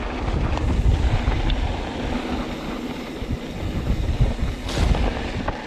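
YT Capra mountain bike rolling fast down a dirt singletrack: steady rush of wind on the microphone and tyre noise on dirt, with scattered knocks and rattles over bumps, the loudest about four and a half seconds in.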